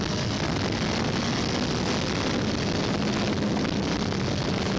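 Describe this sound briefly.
Kawasaki sport bike engine heard from onboard, running steadily under way with wind rush.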